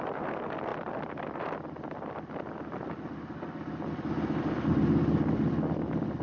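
Motorcycle engine running while riding, with wind buffeting the microphone. About four seconds in the engine note grows louder and stays up.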